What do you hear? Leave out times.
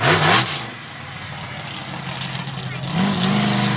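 Monster truck engine revving hard again and again, pitch rising and falling as it drives up onto and over a car, with repeated sharp thuds.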